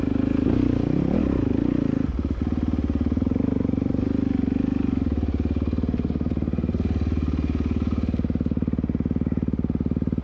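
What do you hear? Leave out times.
Dirt bike engine running under changing throttle.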